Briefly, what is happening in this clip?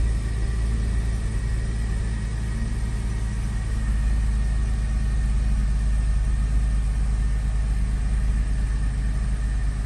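A 2006 Mercedes-Benz SLK280's 3.0-litre V6 idles steadily at about 1,000 rpm, the raised idle of an engine soon after a cold start, heard from inside the cabin. A faint high whine sits over the idle and slowly drops in pitch.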